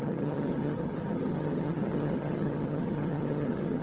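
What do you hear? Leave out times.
Airbus A319-112 cabin noise on approach.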